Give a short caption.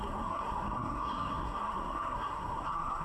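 Bicycle riding over city pavement and road: a steady rumble of tyres and moving air, with frequent clicks and rattling knocks as the bike jolts over the surface.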